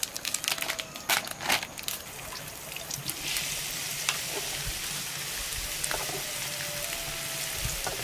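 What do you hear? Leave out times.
A steady high insect trill.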